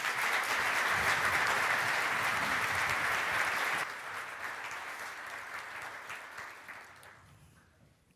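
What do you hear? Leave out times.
Audience applauding.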